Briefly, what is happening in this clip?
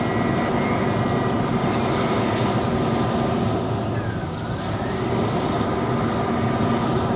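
Bucket truck's engine idling steadily.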